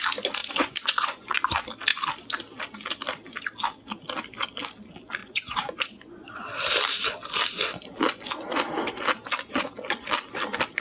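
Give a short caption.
Close-miked crunching and chewing of butter-fried shrimp heads.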